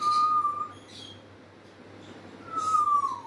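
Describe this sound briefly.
African grey parrot whistling a series of about five separate whistles.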